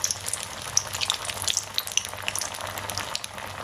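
A bread and poha vada deep-frying in hot oil in a kadai, just lowered in: steady sizzling with many small crackles and pops as moisture boils off the fresh vada.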